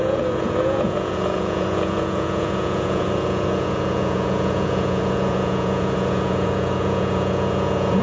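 Diesel engines of two farm tractors running at a steady speed, with no rise or fall in pitch.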